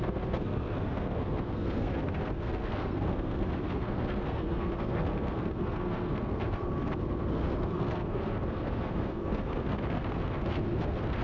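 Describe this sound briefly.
Heavy, steady wind rush on the microphone of a Can-Am Ryker 900 riding at road speed, with the machine's running noise underneath.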